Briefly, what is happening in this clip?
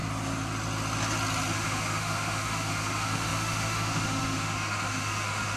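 Diesel engine of an E70 hydraulic excavator running steadily at idle, with an even low hum that neither revs up nor dies down.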